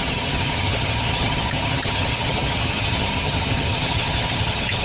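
A few faint plastic clicks as the cover of a corroded truck horn relay is pried off with a thin wire: a pair about one and a half seconds in and another pair about four and a half seconds in. Under them runs a steady low rumble.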